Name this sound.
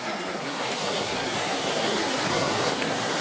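surf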